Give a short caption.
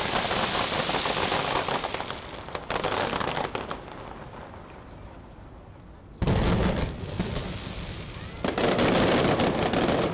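Fireworks.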